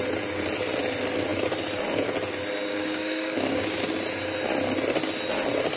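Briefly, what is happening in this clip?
Electric hand mixer running steadily, its beaters whipping a milk-based ice cream base in a steel bowl. The base is at the stage of turning fluffy and swelling in volume.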